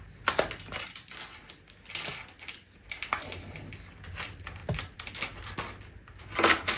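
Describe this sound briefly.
Steel double-row timing chains and their guides being handled and fitted on a BMW S38 engine block.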